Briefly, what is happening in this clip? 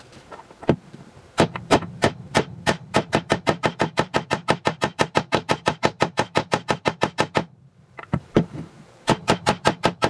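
A flangeless metal pulley being forced into a tight-fitting 3D-printed Z-endstop housing by brute force.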